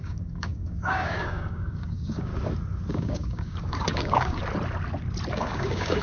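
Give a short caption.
Kayak paddle strokes in the water, with splashes, drips and irregular knocks and scrapes of the paddle against the plastic hull, over a steady low rumble.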